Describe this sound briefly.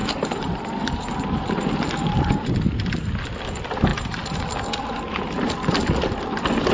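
Hardtail e-mountain bike rolling fast down a dirt forest singletrack: continuous tyre noise on dirt and dry leaves, broken by many small knocks and rattles as the bike goes over bumps, with wind on the mic.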